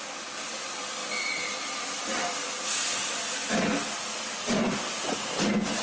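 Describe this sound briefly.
Train running at speed, heard from an open window of a steam-hauled coach as a loud, steady rush.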